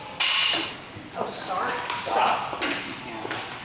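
A loaded barbell clanks sharply about half a second in, the metal ringing briefly, followed by a few smaller knocks and clinks of bar and plates. Indistinct voices are heard as well.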